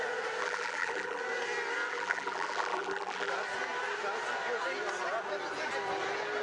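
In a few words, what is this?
racing kart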